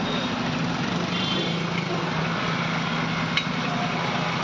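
Motorcycle engine running at low speed in street traffic: a steady drone under a constant hiss of traffic noise, with one sharp click about three and a half seconds in.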